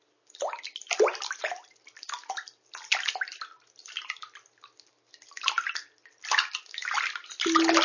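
Liquid pouring and splashing in irregular gushes, about one every second. Near the end a steady pitched tone with overtones comes in, louder than the splashing.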